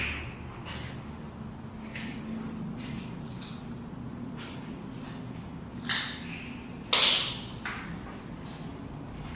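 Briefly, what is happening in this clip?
Crickets chirring steadily at a high pitch, with scattered light knocks and footfalls.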